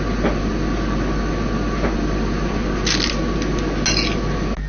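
Soft kitchen handling: a spoon working filling into mushroom caps, with two short rustles of the foil tray lining about three and four seconds in as the stuffed caps are set down. A faint steady hum underneath.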